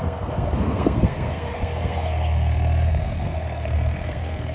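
Diesel farm tractor running steadily while pulling a disc harrow across the field, a low engine drone that swells slightly partway through.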